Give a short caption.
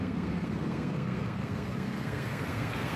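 A motor vehicle going by on the road.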